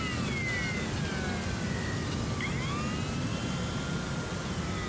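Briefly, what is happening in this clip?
Electric motor and propeller of a small E-flite UMX Turbo Timber Evolution RC plane flying on a 3S battery: a thin whine that glides up and down in pitch as it passes and changes throttle, over a steady low rumble.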